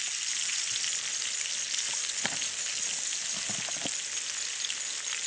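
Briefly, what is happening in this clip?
Floured fish steaks frying in hot oil in a large pan: a steady sizzle.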